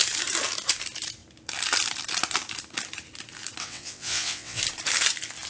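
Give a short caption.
Foil wrappers of Panini Select basketball trading-card packs crinkling and tearing in irregular bursts as the packs are ripped open.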